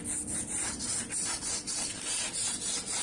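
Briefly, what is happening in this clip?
Wide nail file sanding the edge of a styrofoam disc in quick, repeated back-and-forth strokes.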